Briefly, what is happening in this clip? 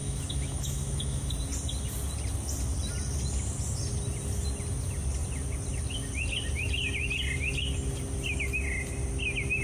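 Outdoor garden ambience.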